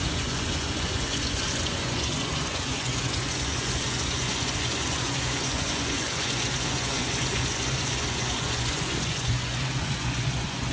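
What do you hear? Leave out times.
ELF pedal-electric velomobile running on a wet road in the rain: a steady hiss of tyre spray and rain on the shell, heard from inside the body.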